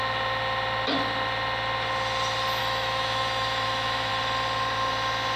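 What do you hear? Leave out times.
Brick delivery truck's engine running steadily to power its lorry-mounted crane, a constant drone with a hum. A few sharp clunks from the crane and its brick grab break through.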